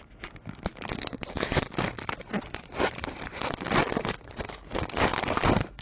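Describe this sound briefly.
A foil trading-card pack wrapper being torn open and crinkled by hand.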